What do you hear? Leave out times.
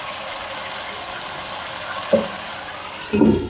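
Chicken strips sizzling in a little water in a nonstick pan, a steady hiss.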